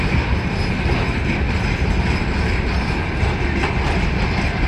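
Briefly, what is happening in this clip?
A long freight train of railway tank wagons rolling past: a steady rumble and hiss of wheels on rail, with a few sharp clicks at rail joints.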